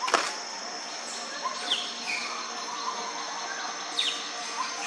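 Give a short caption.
Tropical woodland ambience: birds calling in runs of short, repeated arched chirps, over a steady high-pitched drone, with a few sharp sweeping calls.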